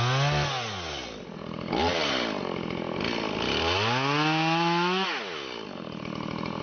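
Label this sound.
chainsaw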